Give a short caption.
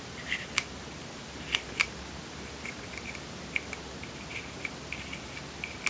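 A plastic spatula scraping a white cosmetic out of a small plastic jar, making irregular light clicks and short scratches.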